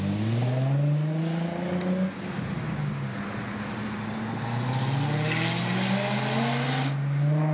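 Car engine accelerating hard through the gears, heard from inside a car's cabin: the pitch climbs for about three seconds, drops at a gear change, then climbs again in a long pull.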